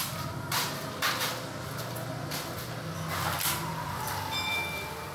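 Several short scrapes and knocks, the loudest about three seconds in, over a steady low hum, with a brief high-pitched tone about four seconds in.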